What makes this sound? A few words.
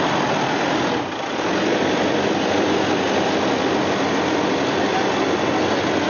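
truck engine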